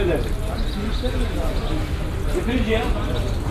maybachufer, wochenmarkt, fischstand - marktaufbau, fischstand
09.09.2008 8:45
marktaufbau, fischstand, rollwagen fährt vorbei, mann säubert kisten und fische.
before opening, fish stand, man cleans boxes and fishes.